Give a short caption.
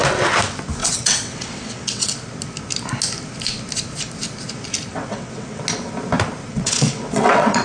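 Small metal XLR connector being taken apart by hand: irregular light clicks, taps and scrapes of its metal shell and parts.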